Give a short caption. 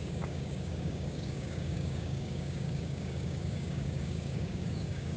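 Steady outdoor ambience: a constant low rumble with an even hiss, a thin steady high whine and a few faint chirps.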